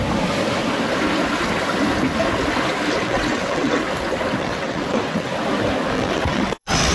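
Sea water rushing and splashing past a sailing yacht's hull underway, a steady wash. It cuts off abruptly about six and a half seconds in, and a louder steady noise follows.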